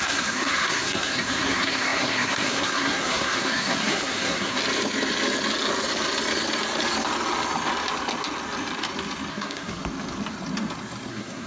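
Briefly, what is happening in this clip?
00 gauge model train running along the layout's track: a steady running noise with frequent small clicks from the wheels on the rails.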